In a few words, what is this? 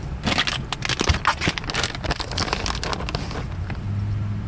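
plastic bag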